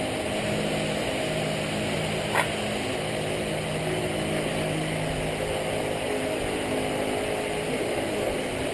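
Gas burner under a cast iron pot of molten lead running steadily, a continuous rushing noise with a faint low hum in it. One light clink a little under two and a half seconds in.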